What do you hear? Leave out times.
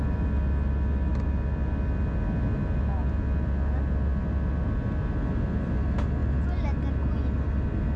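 Airbus A319 cabin noise while climbing out: a steady, loud low rumble of the jet engines and airflow, with several steady whining tones over it.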